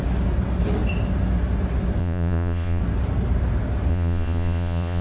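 Car ferry's diesel engines running with a steady low drone while docking, with a brief high chirp about a second in.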